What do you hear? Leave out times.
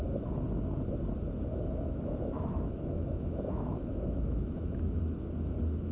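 Wind buffeting the microphone of a 360 camera on a catamaran under sail: a deep, steady rumble.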